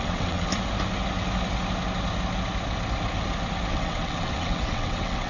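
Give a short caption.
Diesel engines of Caterpillar crawler bulldozers running steadily under load as they push soil.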